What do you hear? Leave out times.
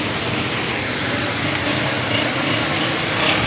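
Street noise of motorcycles riding past through a crowd, engines running under the murmur of many voices.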